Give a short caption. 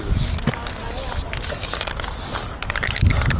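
Aerosol spray paint can hissing in short on-and-off bursts as paint is sprayed onto a concrete wall.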